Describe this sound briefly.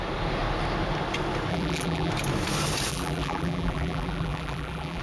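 Steady road and engine noise from inside a car moving on a freeway, a low rumble with a few sharp clicks and knocks.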